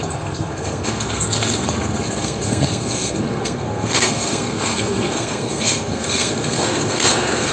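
A plastic bag holding blocks of paraffin wax being handled and opened: faint rustling with a few sharp crinkles, the loudest a little after halfway and near the end.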